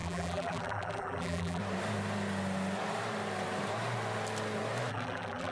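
Double-cab 4x4 pickup's engine revving loudly under load as it drives through deep mud, the pitch rising and falling with the throttle.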